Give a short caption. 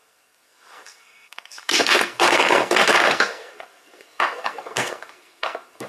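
Crinkling and rustling of packaging being handled close by.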